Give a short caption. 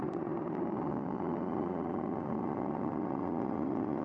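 Yamaha V-Star 1100 Classic's air-cooled V-twin engine running on the move, its pitch rising and falling as it speeds up and changes gear.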